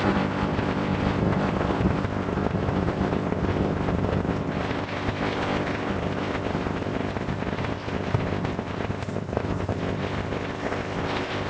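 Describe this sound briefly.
Wind rushing over the microphone of a camera mounted on a small remote-controlled aircraft, over the steady hum of its motors and propellers.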